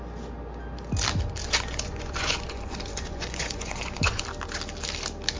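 Foil wrapper of a Pokémon Cosmic Eclipse booster pack crinkling and crackling as it is opened by hand. The crackles start about a second in and run in a dense, irregular stream.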